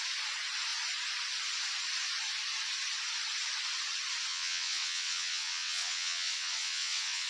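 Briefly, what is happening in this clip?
A loud, steady, even hiss with no pitch or rhythm, mostly high in range and unchanging throughout.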